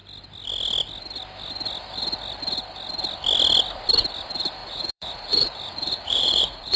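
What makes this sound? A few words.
cricket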